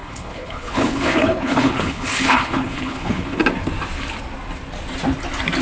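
Water running with a steady rush that starts about a second in, with a few sharp scrapes as caked detergent powder is dug out of a washing machine's dispenser drawer housing.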